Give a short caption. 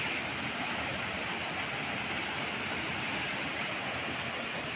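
Waterfall pouring over rock into a pool: a steady, loud rush of falling water.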